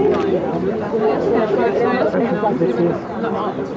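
Indistinct chatter: several people talking at once in overlapping conversation, no single voice standing out.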